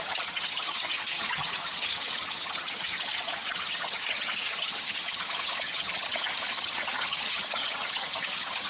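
Water dripping and trickling steadily, a dense patter of many small drops splashing onto stone and wet ground.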